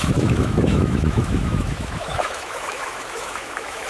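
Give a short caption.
Shallow stream water sloshing and splashing as someone wades and grabs at the stream bed, with scattered knocks.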